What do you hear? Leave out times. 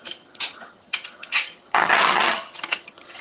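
Cordless drill-driver spinning out the side-cover bolts of a 156FMI motorcycle engine.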